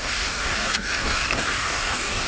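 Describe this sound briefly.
Mountain bike being ridden on a dirt trail: wind rushing over the microphone and tyres rolling over the ground, with many short knocks and rattles from the bike over rough terrain.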